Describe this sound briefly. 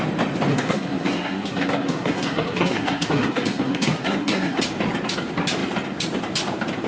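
Steam locomotives moving on the rails.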